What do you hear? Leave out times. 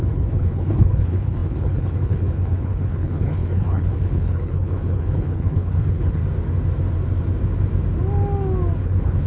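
Steady low rumble of road and engine noise inside a car cruising at highway speed.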